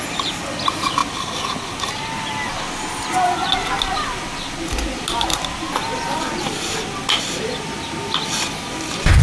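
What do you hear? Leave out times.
Plastic parts of a toilet cistern valve being handled and fitted together.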